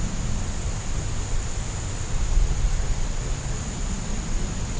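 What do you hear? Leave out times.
A steady, high-pitched insect chorus trilling without a break, over a low, uneven rumble.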